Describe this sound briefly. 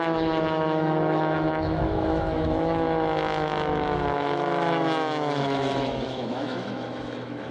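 Pitts Special aerobatic biplanes flying past in formation, their propeller engines running loud together.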